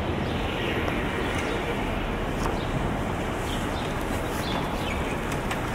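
City street ambience: a steady low hum of traffic and city noise, with faint short bird chirps now and then.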